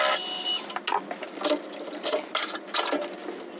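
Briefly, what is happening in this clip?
A bowl gouge cutting the outside of a spinning spalted beech bowl on a lathe.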